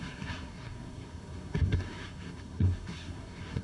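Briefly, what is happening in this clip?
Wooden cabinet panels being handled and fitted by hand: a series of knocks and short scrapes as the boards bump and rub against each other.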